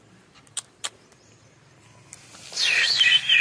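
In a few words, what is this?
phone speaker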